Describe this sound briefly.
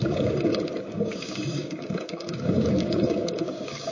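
Scuba regulator breathing heard underwater: a short hiss of inhalation.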